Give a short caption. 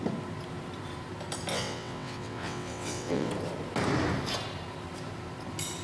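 Metal wrenches clinking and clanking as they are handled and picked out of a tool set: several light clinks.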